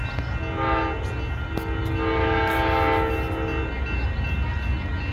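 Amtrak Coast Starlight's diesel locomotive chord horn: a short blast about half a second in, then a longer blast that stops about three and a half seconds in, typical of the close of the long-long-short-long grade-crossing signal. A steady low rumble runs underneath.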